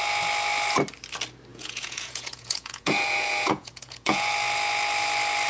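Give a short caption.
Linear actuator's 12 V DC motor running in three short runs, a steady whine each time.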